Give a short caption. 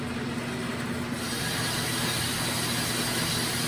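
Grizzly G0561 metal-cutting bandsaw running steadily as it cuts through steel tube.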